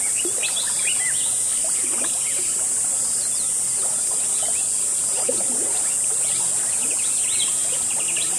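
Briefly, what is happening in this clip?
Jungle river ambience: a steady high-pitched insect drone with birds chirping and calling at irregular intervals over water babbling in a stream.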